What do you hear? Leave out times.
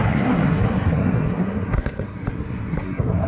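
Fireworks display in full barrage.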